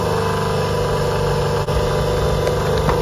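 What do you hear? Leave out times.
Small electric motor running, spinning a magnet disc beneath a ring of copper coils, with a steady hum and whine.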